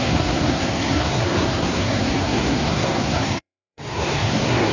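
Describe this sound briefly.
Waterfall and a small rocky cascade rushing: a steady, even wash of falling water.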